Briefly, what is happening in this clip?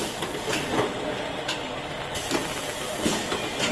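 Automatic cake batter depositing machine running: a steady mechanical rattle from its tray conveyor and filling head.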